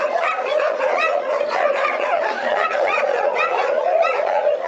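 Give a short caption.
Many dogs in shelter kennels barking at once: a continuous, unbroken chorus of overlapping barks.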